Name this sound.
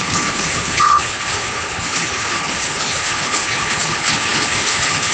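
thunderstorm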